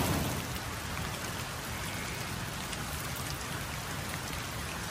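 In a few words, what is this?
rain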